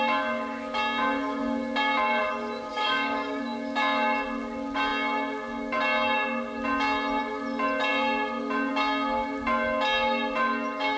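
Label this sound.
church bell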